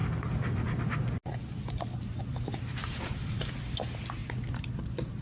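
Siberian husky panting rapidly. After a cut about one and a half seconds in, a husky gnaws on a chew stick, with scattered irregular clicks and crunches of teeth on the stick.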